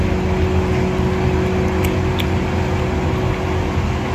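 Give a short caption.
A steady low machine hum, with faint soft clicks now and then from a cat eating wet food out of a ceramic bowl.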